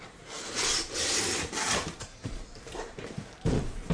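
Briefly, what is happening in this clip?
A cardboard shipping case being handled on a table.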